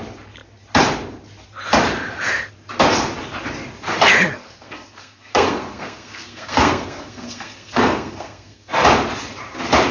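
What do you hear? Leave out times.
Hammer blows on corrugated metal roofing sheets as they are nailed down.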